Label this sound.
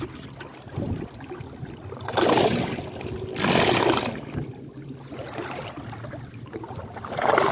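water splashing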